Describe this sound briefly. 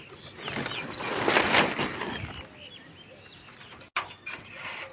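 Pigeons in a coop flapping their wings and cooing, with rustling bursts.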